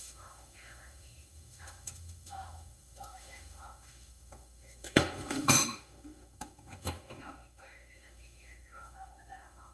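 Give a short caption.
Metal tongs and a wire-mesh strainer clinking and scraping against a metal pot while fried okra is lifted out of hot oil, with a light sizzle from the oil.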